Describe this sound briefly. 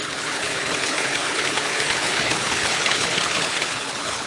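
N scale model train running around its track: a steady motor-and-wheel whir that grows louder as the train comes closer.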